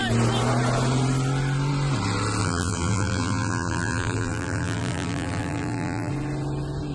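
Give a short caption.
Car engine at full throttle.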